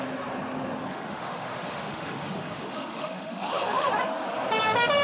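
Highway traffic noise from a convoy of semi trucks and pickups passing, then horns honking from the passing trucks starting about three seconds in, growing louder and sounding steadily through the end.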